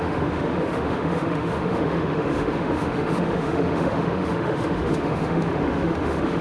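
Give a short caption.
Steady hum of a room fan running.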